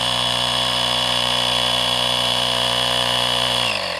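Parkside PAK 20-Li 20 V cordless tyre compressor running steadily as it pumps up a motorcycle inner tube. Near the end its pitch drops and it winds down, shutting off once it has reached the pressure set on it.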